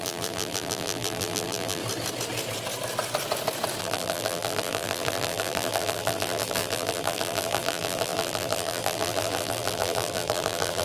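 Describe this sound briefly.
Teletype Model 15 teleprinter, driven from a paper-tape reperforator, printing continuously: a fast, even mechanical clatter from the typing unit over a steady motor hum.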